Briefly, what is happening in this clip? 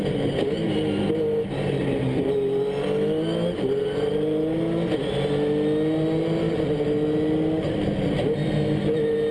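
Dacia Duster hill-climb race car's engine heard onboard, revs climbing and dropping repeatedly with gear changes and lifts for corners.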